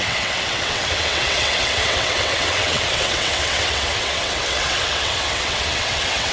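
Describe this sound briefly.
Jet engine noise from a Boeing 737's twin turbofans as the airliner rolls out after landing.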